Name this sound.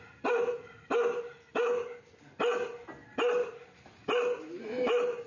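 dog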